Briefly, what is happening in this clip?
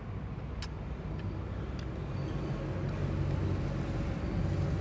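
Steady low rumble of a motor vehicle engine running.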